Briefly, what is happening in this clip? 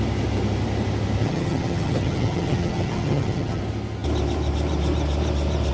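Helicopter running, a loud steady engine and rotor drone.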